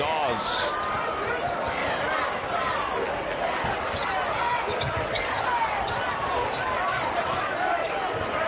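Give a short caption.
A basketball being dribbled on a hardwood court amid the steady murmur of an arena crowd.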